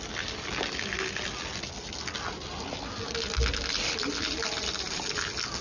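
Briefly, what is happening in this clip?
Water running and gushing steadily, as from a hose pipe, with many small splashes.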